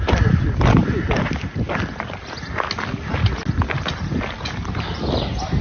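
Footsteps of someone walking on a dirt and gravel trail, a scatter of short knocks, with wind rumbling on the microphone underneath.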